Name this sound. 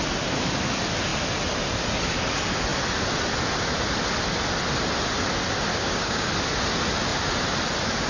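waterfall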